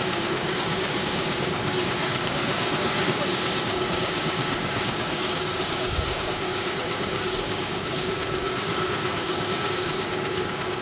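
Steady mechanical hum of an engine running, with a few faint steady tones over an even noise.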